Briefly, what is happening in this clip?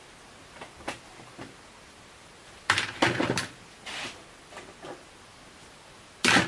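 Clacks and knocks of quick-release bar clamps being released and laid down on a wooden workbench: irregular sharp clicks.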